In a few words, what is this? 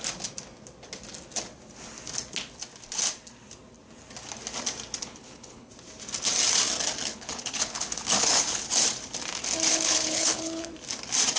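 plastic packet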